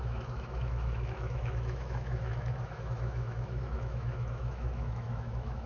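Freshly cooked claypot of chicken still sizzling and bubbling inside, a fine crackling hiss over a steady low hum.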